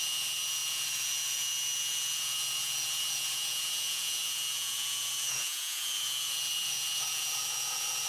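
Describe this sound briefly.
Cordless drill spinning a buffing mop against the aluminium body of a Kirby vacuum cleaner, polishing it with metal polish.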